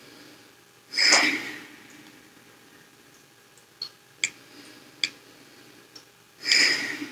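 Two breaths about five and a half seconds apart, each lasting about half a second, in an otherwise near-silent room, with a few faint small clicks between them.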